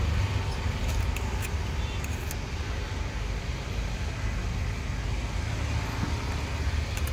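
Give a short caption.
Steady street traffic rumble from passing vehicles.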